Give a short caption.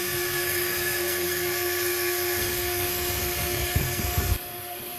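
Robotic gear-deburring machine running: a spindle-driven abrasive disc working along the teeth of a large helicopter ring gear, heard as a steady machine whine with several held tones.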